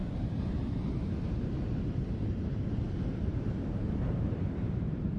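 Steady wind buffeting the microphone, mixed with ocean surf breaking on the shore.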